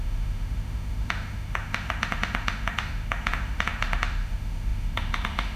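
Irregular runs of sharp clicks, several a second, in two groups: a longer run starting about a second in, and a shorter one near the end.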